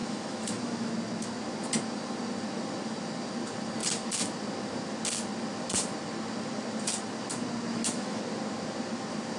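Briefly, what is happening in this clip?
Welding on a steel go-kart frame: irregular crackles and sharp pops over a steady hiss and low hum, the arc sputtering in short spells rather than running in one smooth bead.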